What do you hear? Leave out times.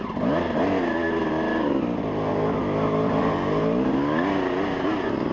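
Enduro dirt bike engine revving up and down over and over as the throttle is worked, ridden hard over rough, leaf-covered forest trail.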